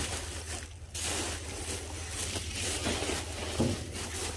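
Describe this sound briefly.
Plastic trash bags rustling and crinkling in a dumpster as gloved hands dig through them, with scrapes and knocks of objects being shifted.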